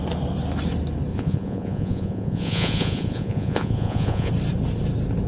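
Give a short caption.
Light handling noises: scattered small clicks and taps.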